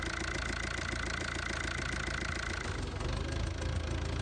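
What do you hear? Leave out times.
White Field Boss 2-60's four-cylinder diesel engine running steadily with a knocking rhythm.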